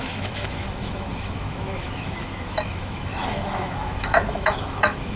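A few light clicks and clinks, three close together about four seconds in, as fingers handle a fibre seedling pot and its paper on a ceramic plate.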